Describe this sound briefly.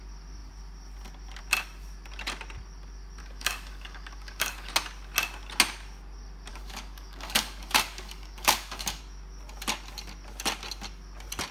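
Plastic toy track playset clicking and clacking as its pieces, buttons and levers are handled.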